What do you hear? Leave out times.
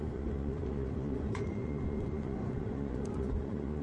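Steady jet engine and cabin drone inside an airliner moving on the ground, with a low hum of several held tones.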